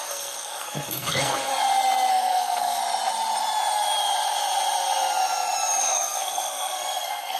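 Friction flywheel motor of a RACE-X toy car whirring, with the buzz of a small plastic noisemaker on the flywheel that imitates engine noise. About a second in, a push revs it up with a sharp rising whine, then it keeps spinning with a slowly falling pitch.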